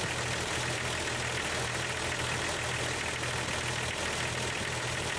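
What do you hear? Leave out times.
1998 Jeep Cherokee XJ engine idling steadily with a clacking tick from the valvetrain under the valve cover, which the owner suspects is a lifter tick. The engine is not yet at operating temperature; he expects most of the ticking to fade as it warms, but the loudest clack to stay on one cylinder.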